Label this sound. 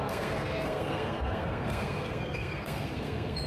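badminton racket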